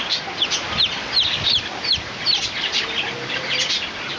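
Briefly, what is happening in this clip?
Chicken chicks peeping continuously.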